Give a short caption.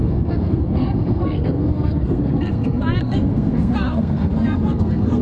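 Wind rumbling on the microphone over a steady low drone, with faint, indistinct voices in the background.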